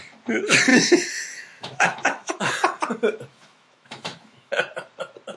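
A man's voice making a string of short, wordless vocal noises, broken by brief silent gaps.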